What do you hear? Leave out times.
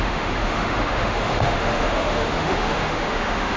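Boeing 757-200 jet engines at takeoff power as the airliner rolls down the runway and climbs out.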